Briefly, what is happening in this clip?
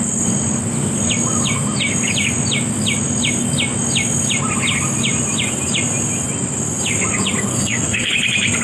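Birds chirping in quick, evenly repeated notes over a steady high drone of insects.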